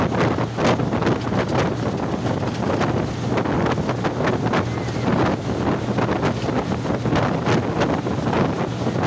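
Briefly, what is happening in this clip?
Wind buffeting the microphone on a bus travelling at speed, over a steady low hum of the bus's engine and road noise.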